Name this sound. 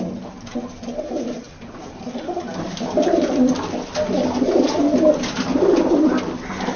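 pigeon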